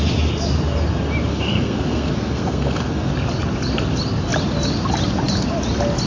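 Small birds chirping over a steady outdoor background. In the second half there is light splashing from a hooked crucian carp thrashing at the water's surface.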